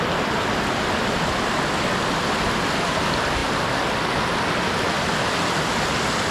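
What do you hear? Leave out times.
Shallow rocky stream rushing in rapids below road culvert pipes: a steady rush of water.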